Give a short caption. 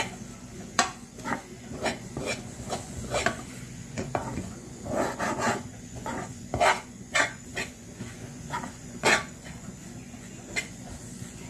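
A steel ladle stirring and scraping dry, crumbly gram-flour zunka around a metal pan, with repeated short scrapes and clinks against the metal.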